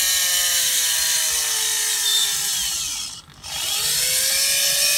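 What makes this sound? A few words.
servo motor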